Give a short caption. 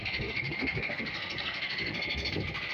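Small boat engine running steadily, with a fast, even firing rhythm.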